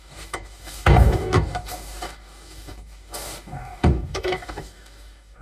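Kitchen cupboard door being handled and fitted to its hinges: the door knocks against the cupboard, loudest about half a second in and again about three and a half seconds in, with lighter knocks and rubbing between.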